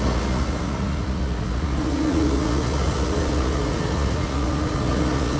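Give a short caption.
Volvo semi truck's diesel engine running at low revs, heard from inside the cab as a steady low rumble with a faint hum that swells and fades, while the truck creeps slowly forward.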